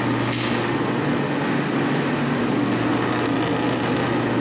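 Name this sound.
machine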